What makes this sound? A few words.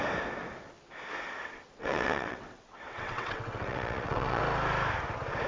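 breathing, scooter engine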